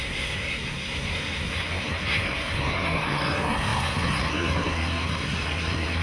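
Cars driving past on a flooded, rain-soaked road: tyres swishing through standing water and throwing up spray, over a steady low hum of engines.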